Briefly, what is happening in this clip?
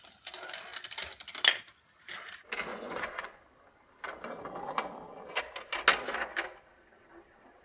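GraviTrax marble run in action: marbles rolling along plastic track pieces and metal rails, with many sharp clicks and clatters as they drop through the elements.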